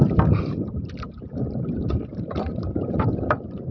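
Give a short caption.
Wind buffeting the phone microphone over water lapping around a small outrigger boat.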